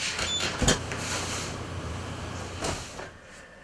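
Lowrance HDS 7 chartplotter-sounder being switched on: two faint clicks, about a second in and again near three seconds, over low room hiss, with a brief faint high beep about half a second in.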